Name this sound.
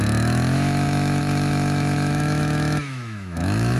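brush cutter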